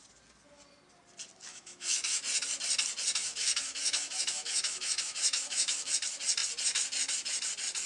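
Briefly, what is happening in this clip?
Hand sanding a laser-engraved metal watch dial plate with sandpaper, the stage that smooths the blank before painting.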